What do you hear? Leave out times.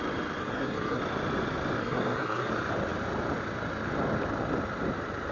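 Motorcycle engine running steadily while riding along a dirt track, heard from the bike itself, with a steady rushing noise over it.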